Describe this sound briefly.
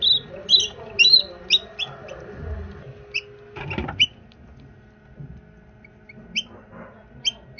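Newly hatched chicken chicks peeping.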